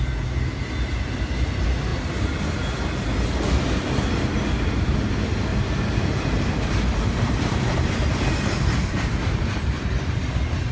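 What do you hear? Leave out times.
BNSF double-stack intermodal freight train passing, its container well cars rolling by with a steady rumble of wheels on the rails.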